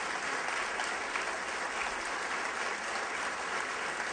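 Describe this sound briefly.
A brief hush.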